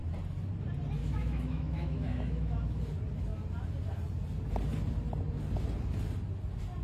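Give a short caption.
Interior sound of a VDL SB200 Wright Pulsar 2 single-deck bus on the move.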